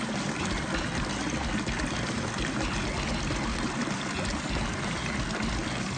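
Water running steadily.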